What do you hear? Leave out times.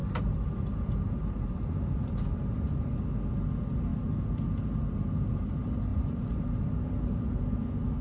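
Renfe Class S120 high-speed train running, heard from inside the carriage: a steady low rumble with a faint steady hum over it. A few sharp clicks are scattered through it.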